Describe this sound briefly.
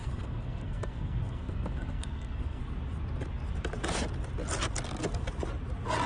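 Cardboard flashlight packaging being slid apart and a plastic clamshell pulled out.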